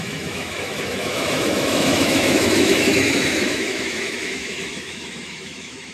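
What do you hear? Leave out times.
A yellow railway maintenance vehicle passes close by on the near track.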